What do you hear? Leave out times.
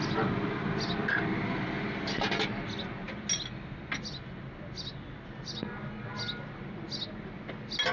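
Sharp metal clinks and taps of a spanner on the rocker arms and adjusters of a diesel engine's open valve gear during a tappet (valve clearance) adjustment.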